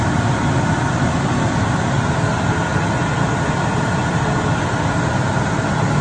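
Kitchen exhaust fan running steadily: a low hum with an even hiss over it and a faint steady whine.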